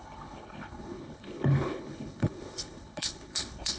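Small plastic syringe being flicked to clear air bubbles from the dose in it: a few faint clicks, then a quick run of sharp clicks in the last second.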